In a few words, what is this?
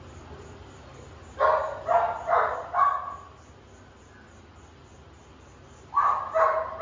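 dog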